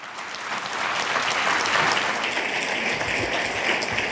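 A large audience applauding. The clapping swells over the first second, then holds steady.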